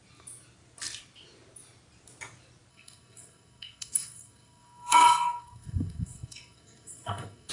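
Metal serving spoon handling meat sauce in cookware: faint soft scrapes and taps, then one sharp ringing clink of the spoon on the dish or pan about five seconds in. A rustle starts near the end.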